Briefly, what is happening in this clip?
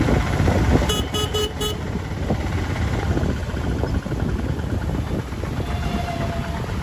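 Auto-rickshaw in motion: steady engine and road noise.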